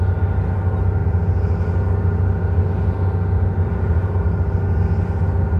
near Allrath, Germany - Windgenerator, sound at the door into the tower
Wind generators are a green face of energy production in this area otherwise dominated by huge opencast brown coal mines and associated power stations. All are owned by the company RWE AG, one of the big five European energy companies. Each wind generator has different sound.